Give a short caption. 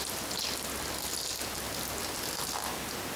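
Milk poured from a small jug onto dark chocolate chips in a glass bowl.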